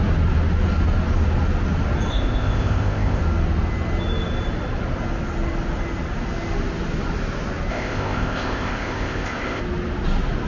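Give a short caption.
Daegu urban railway train running: a steady low rumble with a thin steady whine over it.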